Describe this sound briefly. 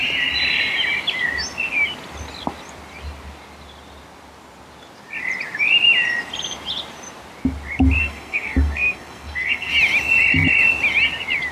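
Birds singing in short twittering phrases of chirps, with quiet pauses between the phrases.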